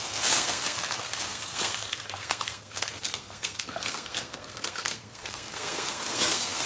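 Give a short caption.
Clothing being handled.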